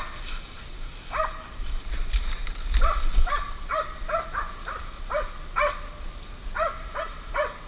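Russian-European laika barking a moose, about a dozen short, separate barks at an uneven pace, each rising and dropping quickly in pitch.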